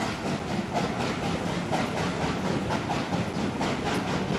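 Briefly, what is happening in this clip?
BR Standard Class 7 'Britannia' Pacific No. 70013 Oliver Cromwell working hard.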